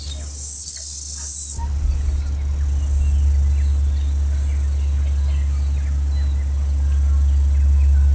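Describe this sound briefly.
Outdoor ambience: faint scattered bird chirps over a low rumble.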